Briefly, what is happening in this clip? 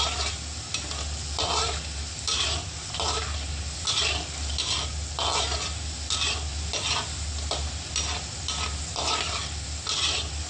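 Raw potato sticks deep-frying in hot oil in a wok.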